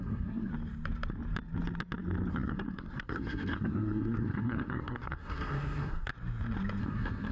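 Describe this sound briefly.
Nissan 200SX (S14) engine running hard at high, steady revs while the car drifts, with tyre squeal and sharp rattles and knocks in the cabin.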